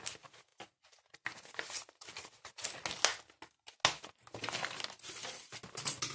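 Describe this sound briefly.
Close, irregular rustling, crinkling and scraping of things being handled during tidying, in quick bursts with brief pauses.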